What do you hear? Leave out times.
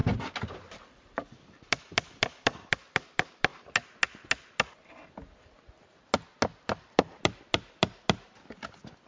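Hammer driving nails into wooden boards laid on a pallet.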